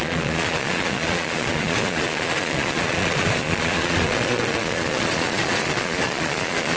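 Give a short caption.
Heavy rain pouring down steadily, with runoff streaming off a roof edge.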